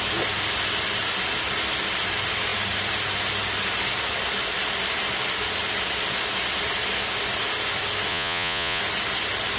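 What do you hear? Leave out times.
Sliced pork sizzling steadily in a stainless steel frying pan as it starts to fry, with a steady low hum underneath.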